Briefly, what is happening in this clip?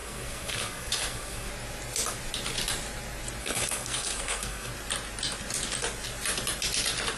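Computer keyboard typing in quick bursts of keystrokes with short pauses between them, over a steady low hum.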